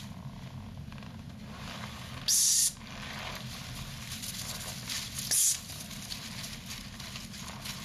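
Dry ornamental grass stalks rustling as they are pushed aside close to the microphone: two short, loud rustles about three seconds apart, over a steady low hum.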